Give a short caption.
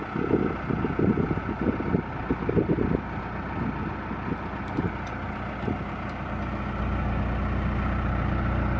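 Diesel engine of a John Deere 310-series backhoe loader running steadily.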